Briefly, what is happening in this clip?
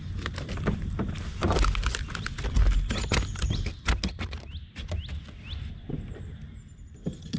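Scattered clicks and knocks of hands and gear being handled in a kayak while a flounder is dispatched.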